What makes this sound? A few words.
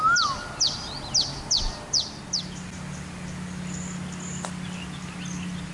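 birds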